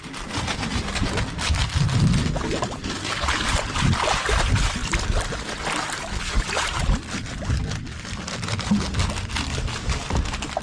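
Water lapping and gurgling against the side of a drifting boat, with scattered small clicks and knocks.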